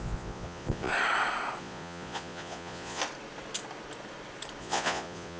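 Light clicks and rustling of a multimeter and its test leads being taken out and handled, with a sharp click about half a second in followed by a short breath, and a few more small clicks, the loudest near the end.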